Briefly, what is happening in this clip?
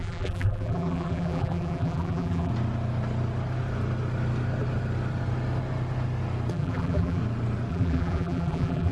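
Polaris Ranger side-by-side's engine running steadily as it drives along a dirt trail.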